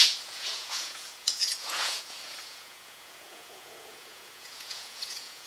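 Freshly bent aluminum sheet-metal bracket being pulled out of a bending fixture: short scraping, sliding sounds of metal against metal. The loudest comes just after the start, another about one and a half seconds in, then a couple of faint clicks near the end.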